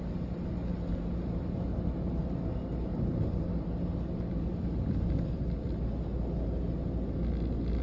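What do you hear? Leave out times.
Car engine and road rumble heard from inside the cabin while driving.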